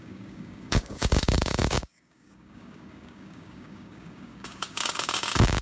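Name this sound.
welder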